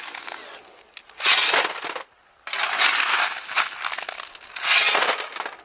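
Shovel scraping into a pile of crushed granite stone and tipping it into a galvanized steel wheelbarrow: repeated crunching scoops and rattling pours, about four loads with short pauses between.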